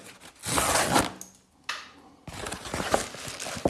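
Cardboard box being handled and opened by hand: its flaps scrape and rustle in a rush about half a second in, a sharp click follows, then scratchy crackling of the cardboard.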